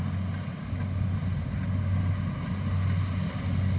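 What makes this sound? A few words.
combine harvester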